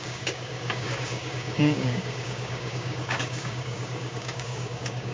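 A steady low hum from a running motor, with a slight even throb. A brief low vocal sound falls in pitch about one and a half seconds in.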